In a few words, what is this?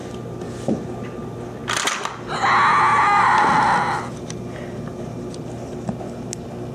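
scream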